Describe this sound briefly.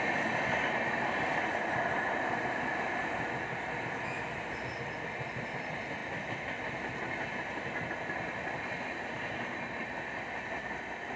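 Passenger coaches of an express train rolling past at speed.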